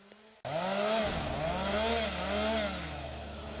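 Chainsaw cutting brush and a small tree, coming in suddenly about half a second in, its engine revving up and down as it bites through the wood.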